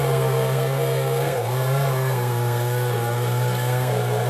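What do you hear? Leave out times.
Two-stroke chainsaw running hard while cutting through the trunk of an old mahogany tree.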